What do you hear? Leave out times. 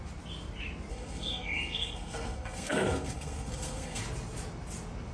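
Red-whiskered bulbuls chirping and calling in short, scattered phrases.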